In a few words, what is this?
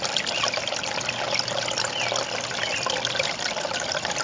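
water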